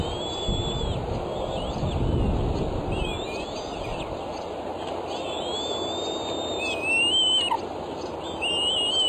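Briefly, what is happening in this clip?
Bald eagles calling at the nest.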